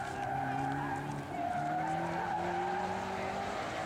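Subaru Impreza wagon with a swapped-in 2005 STI turbocharged flat-four running hard through an autocross course. Its note steps up about halfway through and keeps climbing, with tyre squeal under the engine as it corners.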